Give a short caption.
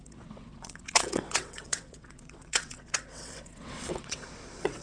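Fuchka (pani puri) being bitten and chewed: the crisp fried shells crunch at irregular moments between stretches of wet chewing.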